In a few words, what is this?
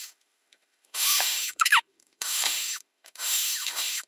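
electric drill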